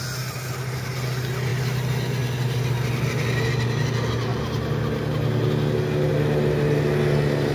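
Electric motors and gear drives of several radio-controlled scale crawler trucks running over a dirt trail, a steady low whine that builds and gets a little louder in the second half as one truck comes close.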